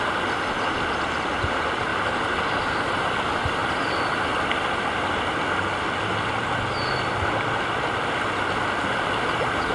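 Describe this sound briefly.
Steady rushing of floodwater flowing in a shallow sheet across a gravel road, with short high chirps now and then.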